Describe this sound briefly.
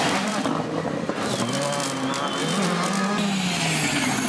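R5 rally cars' turbocharged four-cylinder engines revving hard, the pitch repeatedly climbing and dropping with gear changes and lifts. There are several bursts of tyre squeal as the cars slide through tight corners.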